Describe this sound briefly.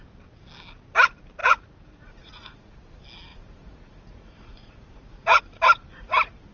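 Newborn goat kids bleating.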